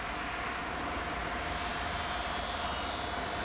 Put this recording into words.
a man sharpening restaurant knives on an electric grinder (sony d50 internal mics)